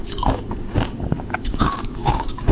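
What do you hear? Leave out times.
Close-miked crunching and chewing of crushed matcha ice: a dense, unbroken run of crisp cracks as the ice grains break between the teeth.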